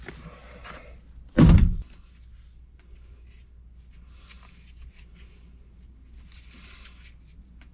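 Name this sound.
metal panel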